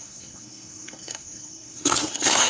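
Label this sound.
water splashing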